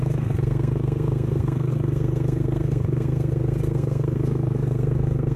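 A vehicle engine running steadily at an even speed, heard from on board as it travels, a low pulsing hum with a few light knocks in the first half.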